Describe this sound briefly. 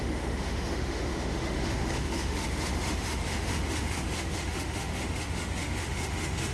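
Battery-powered toy trains running on plastic track.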